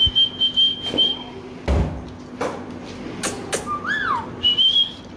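Alexandrine parakeet whistling: a long steady high whistle, then a short whistle that swoops up and falls back, and a brief high whistle near the end. A knock about one and a half seconds in and a few sharp clicks come between the whistles.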